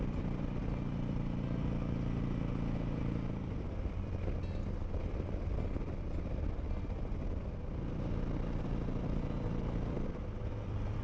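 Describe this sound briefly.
Harley-Davidson V-twin motorcycle running steadily at cruising speed, heard from the rider's seat over a constant rush of wind noise.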